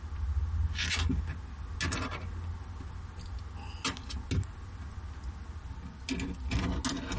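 Mother dog licking and shifting in a whelping box: faint, scattered wet clicks and rustles, with a busier patch of them about six seconds in, over a low steady hum.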